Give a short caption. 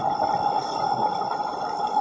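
Underwater ambience.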